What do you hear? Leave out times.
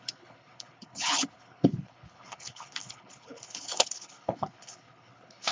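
Hands handling a trading card box and its plastic wrap: crinkling and rustling in several short bursts, with a few sharp knocks of the box against the table.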